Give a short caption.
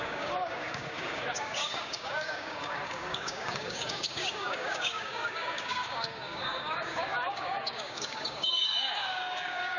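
Indoor volleyball in a large hall.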